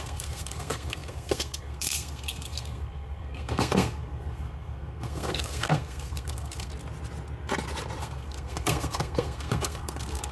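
Black plastic shipping bag being torn and peeled off a cardboard box by hand, in irregular crackles and rips, the loudest about four seconds in. The cardboard flaps are pulled open near the end.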